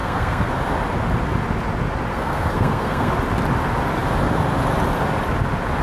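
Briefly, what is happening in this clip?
Steady road noise of a car driving, heard from inside the cabin: tyre and engine hum with a low rumble.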